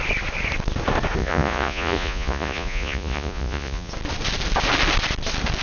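Sonified space-probe plasma-wave (radio) data from around Jupiter's moon Ganymede: a dense, loud static crackle of rapid, irregular pops.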